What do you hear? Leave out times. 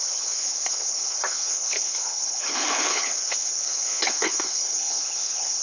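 Steady high chirring of insects, with a few sharp clicks and taps of cooking utensils and bowls being handled.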